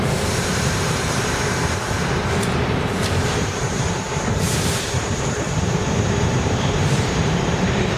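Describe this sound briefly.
New York City subway train at a station.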